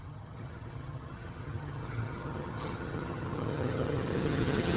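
A truck's engine approaching on the road: a low, steady hum that grows steadily louder through the second half.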